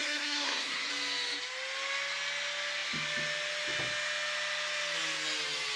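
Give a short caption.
Electric angle grinder fitted with a hook-and-loop sanding pad, running steadily while it sands the routed edge of a wooden chair back. Its whine sags in pitch and picks back up several times as it is pressed into the wood.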